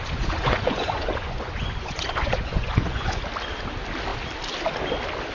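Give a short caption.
Sea water splashing and lapping around a sea kayak as it is paddled.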